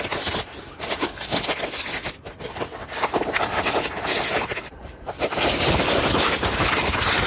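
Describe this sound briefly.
Packaging being handled and unwrapped.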